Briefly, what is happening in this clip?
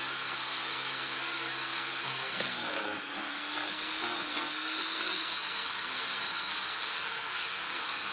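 Harbor Freight corded electric chipper shredder running and chewing leafy branches fed into its hopper. Its high, steady motor whine sags in pitch and recovers several times as it takes each load, with a few short cracks of wood.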